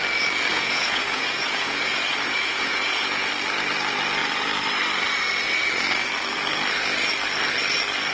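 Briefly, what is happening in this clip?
Handheld angle grinder with a diamond pad grinding a concrete slab.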